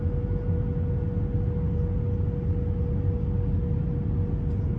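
Cabin noise inside an Airbus A319 airliner on landing approach: a steady, loud low rumble of engines and airflow with a steady mid-pitched tone over it.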